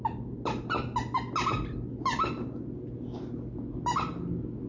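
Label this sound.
squeaky toy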